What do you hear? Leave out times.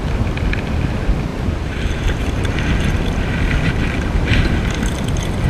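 Spinning reel being wound in against a hooked fish, with faint clicks over a low rumble of wind and water at the kayak.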